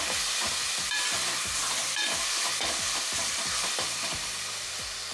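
Onion-tomato masala sizzling in hot oil in a metal pan as a metal spatula stirs and scrapes through it, with a few sharp clicks of the spatula against the pan. This is the sauté stage, cooking the onions and tomatoes down into a soft base.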